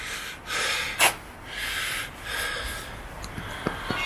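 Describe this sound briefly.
A man breathing hard.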